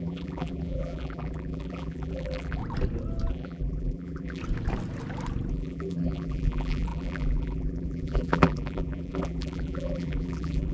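Small wooden outrigger boat drifting at sea: water slapping against the hull under a steady low hum, with soft clicks from handling fishing line and bait. A brief louder knock comes about eight and a half seconds in.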